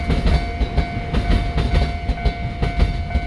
Mingde St., Huatan Township - in the railroad crossing
in the railroad crossing, The train runs through
Changhua County, Taiwan, 18 March